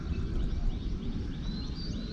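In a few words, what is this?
birds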